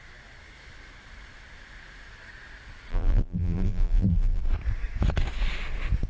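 Steady rush of a waterfall. About three seconds in, loud close rumbling and several sharp knocks break in, as the action camera is bumped and handled near the falling water.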